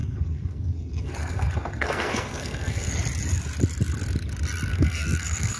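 Wind rumbling on the microphone aboard an open boat on the water, with a rushing hiss joining it about a second in.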